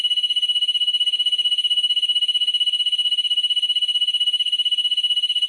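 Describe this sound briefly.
E/One grinder pump alarm sounding one steady, unbroken high-pitched tone while the pump runs in alarm mode: the on/off pressure switch is stuck off, so the pump is started only by the alarm switch.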